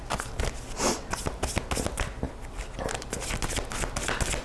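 Tarot cards being shuffled by hand: a rapid run of soft card clicks that grows faster and louder over the last couple of seconds.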